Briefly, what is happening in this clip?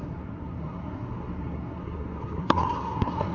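Tennis rally on an outdoor hard court.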